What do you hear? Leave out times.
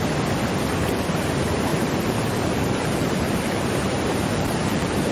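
Waterfall: a steady, unbroken rush of falling water, fuller in the low range.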